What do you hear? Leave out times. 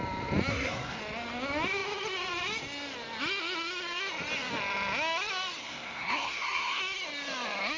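Tamiya TNX 5.2 nitro RC monster truck's small glow engine running high-pitched, revving up and down again and again as the throttle is worked.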